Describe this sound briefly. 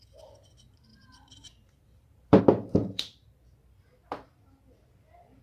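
Sharp knocks and clicks from handling a homemade metal-can torch body with a copper tube.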